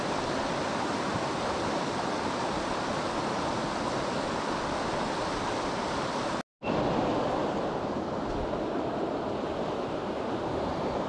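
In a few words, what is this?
rapids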